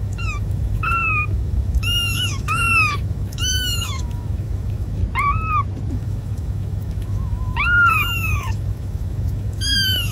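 Kittens about three weeks old mewing: around eight short, high-pitched mews, each rising then falling in pitch, two of them overlapping near the end.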